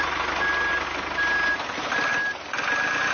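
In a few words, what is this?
tractor engine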